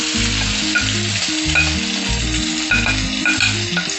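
Cut vegetables sizzling as they drop into hot oil in a non-stick frying pan, pushed off a plate with a spatula. Sharp clicks from the spatula knocking against the plate and pan come several times, more often in the second half.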